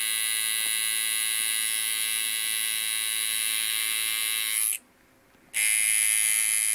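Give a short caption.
Steady high-pitched electrical buzz with many overtones from a circuit driven by a pulse-width-modulation controller.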